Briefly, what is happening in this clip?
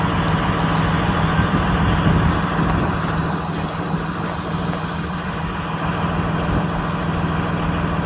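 Yellow school bus engine running at the curb, a steady low drone.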